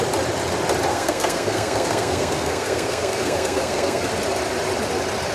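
O gauge model train running past close by on its track, a steady rumble of wheels on the rails.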